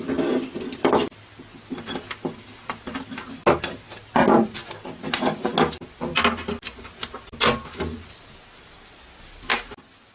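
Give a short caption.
Screwdriver scraping and prying flaky rust and crusted debris off a rusted steel part of a bench grinder: irregular scrapes, rasps, clicks and knocks, with flakes dropping.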